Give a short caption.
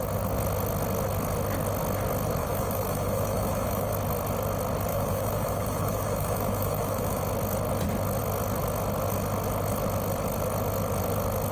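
Orion ecodan HCM10 kerosene jet heater running, its burner and fan making a steady rushing noise.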